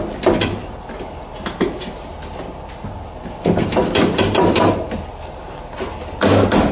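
Truck door glass and wing-window frame being forced into the door's track, knocking and rattling against the metal channel: a few separate knocks, a quick clattering run about three and a half seconds in, and two loud knocks about a second before the end as the glass is pushed to seat.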